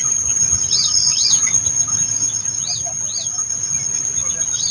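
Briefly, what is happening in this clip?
A steady, high-pitched insect trill, with many short, quick bird chirps scattered over it.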